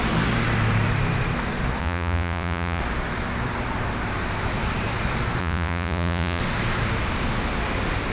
Sec., Minsheng E. Rd., Zhongshan Dist. - Walking on the road
Environmental sounds, Walking on the road, Motorcycle sound, Traffic Sound, Binaural recordings, Zoom H4n+ Soundman OKM II